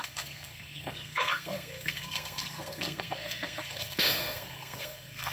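Chickens clucking softly now and then, with one sharp tap about four seconds in.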